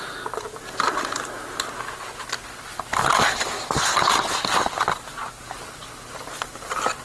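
Off-camera handling noises: soft rustling, then a cluster of sharp crackling clicks from about three to four and a half seconds in, as packaging or small objects are handled on the bench.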